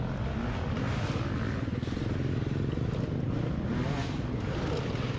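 Riding noise from a 72-volt Talaria Sting electric dirt bike on a rough off-road course: a steady, loud rumble and rattle with no break, and a faint rising and falling engine whine near the end.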